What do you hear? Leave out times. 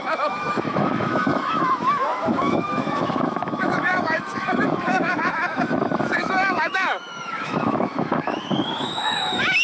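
Riders' voices on a spinning amusement-park ride: excited shouts and chatter.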